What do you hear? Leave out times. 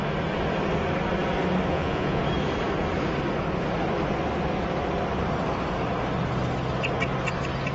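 An engine running steadily with a low hum.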